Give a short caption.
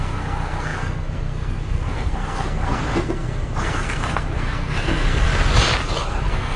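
Radio-controlled Axial SCX10 crawler trucks driving over grass and snow.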